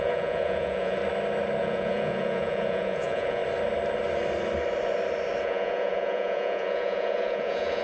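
Hydraulic pump of an RC Liebherr A918 model excavator running with a steady whine as the boom and bucket move, with a few faint clicks.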